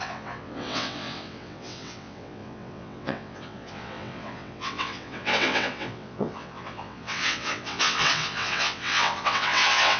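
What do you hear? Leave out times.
Hands handling a Wilesco D24 toy steam engine and its small parts.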